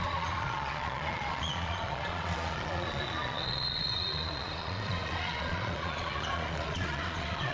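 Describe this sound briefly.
Indoor volleyball hall during play: sneakers squeaking on the sport court, the ball being hit and bouncing, and players and spectators calling out over a steady din of the hall.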